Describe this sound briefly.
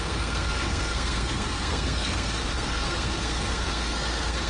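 Oldsmobile Cutlass Ciera's 3.0-litre V6 idling steadily, its new accessory drive belts turning the alternator, water pump and power steering pump. It runs smoothly with the belts properly fitted: the alternator is charging and the power steering is working.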